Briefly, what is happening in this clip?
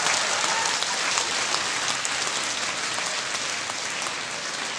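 Theatre audience applauding. After a few rhythmic beats.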